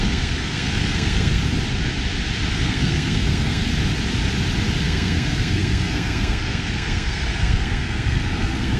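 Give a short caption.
Steady, loud rushing roar of a large waterfall on the Yellowstone River, heard close up from the brink, with deep rumble and hiss and no let-up.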